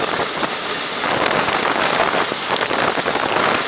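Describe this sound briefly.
Wind rushing over the microphone of a camera on a moving road bicycle, mixed with tyre noise on asphalt, rising and falling in gusts and louder in long stretches.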